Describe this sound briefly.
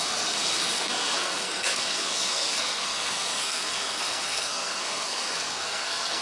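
HO-scale model railcar (Hobbytrain KLV12) running on its track.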